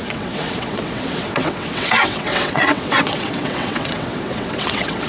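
A hooked chub splashing at the water's surface as it is drawn in to the landing net: several short splashes, the loudest a little past one and a half seconds in, over a steady background hiss.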